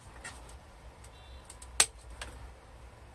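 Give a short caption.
Spring-loaded pruning shears snipping through thin Chinese juniper branches on a bonsai: about four sharp snips at uneven intervals.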